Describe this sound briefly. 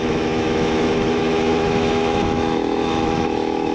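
Simson moped's two-stroke single-cylinder engine running at steady riding revs, its pitch stepping a few times as the rider shifts.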